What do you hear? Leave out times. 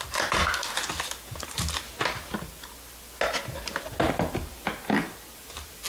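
Plastic shrink-wrap being torn off a sealed trading-card box in a series of short rips. Crinkling plastic follows as the box and a foil card pack from inside it are handled.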